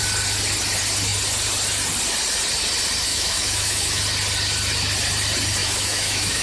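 Automatic screw-and-end-cap assembly machine running, with a steady high hiss over a low hum. The hum stops for about a second and a half near the middle and cuts out again near the end.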